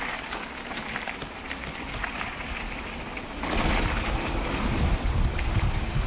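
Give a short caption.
Wind buffeting the microphone of a mountain biker's action camera, rising and falling in gusts, with tyres crunching on a gravel trail and the bike rattling over bumps.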